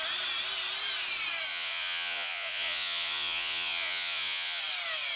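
HCC corded electric drill running at full speed on the trigger, starting abruptly and rather loud, with a whine whose pitch keeps sliding downward. The drill has a fault that the seller suspects is worn-out carbon brushes.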